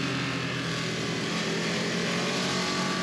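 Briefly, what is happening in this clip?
2022 Ducati Streetfighter V2 motorcycle's 955 cc twin-cylinder engine, on its stock exhaust, running hard at speed, its pitch rising and falling with the throttle.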